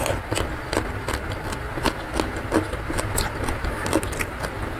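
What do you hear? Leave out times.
Close-up eating sounds: wet chewing and lip smacks.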